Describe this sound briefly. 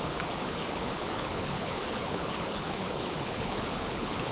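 Heavy rain pouring steadily onto a wet street and pavement: a dense, even hiss of splashing drops.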